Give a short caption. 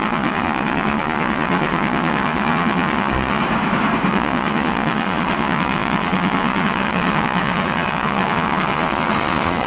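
A steam locomotive hauling a train, heard approaching and growing steadily louder.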